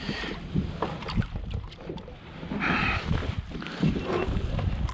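Wind on the microphone and water lapping against a plastic kayak, with a few short knocks.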